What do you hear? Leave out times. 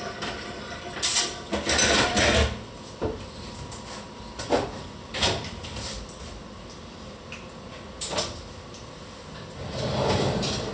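Kitchen tap running into a stainless steel sink while a pot is washed by hand.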